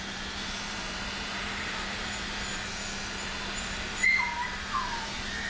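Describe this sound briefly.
Electric dog clipper running steadily through the coat, its head fitted with a suction hose, giving a constant hum.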